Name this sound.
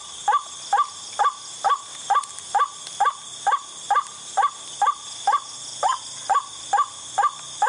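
waterhen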